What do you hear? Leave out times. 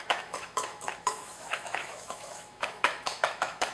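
Wire whisk stirring dry flour and sugar in a stainless steel mixing bowl, its wires clicking and scraping against the metal in a quick, uneven series of ticks.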